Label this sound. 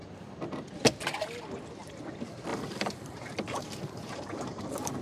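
boat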